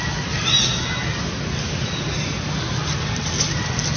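Baby macaques giving a few faint, short high squeaks over a steady low rumble.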